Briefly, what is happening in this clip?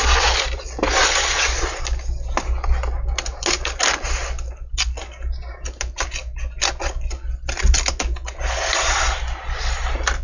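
Laptop screen bezel being pried loose with a metal pry tool: irregular clicks and scrapes of metal on plastic, with a few longer rasping stretches as the double-sided adhesive tape gives way. A low steady hum runs underneath.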